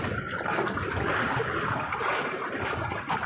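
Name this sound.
water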